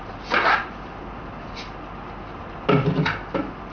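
Handling noise as a katana is picked up and brought into position: a brief scrape about half a second in, then a few light knocks and clicks around three seconds in.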